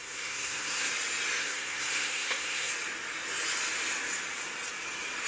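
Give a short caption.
Gas cutting torch hissing steadily as it cuts into the links of an excavator's steel track chain to free the worn bushings, with a few sharp knocks.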